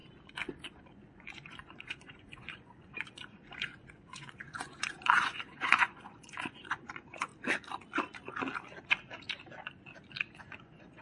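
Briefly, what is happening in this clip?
Close-up chewing and crunching of crispy fried food.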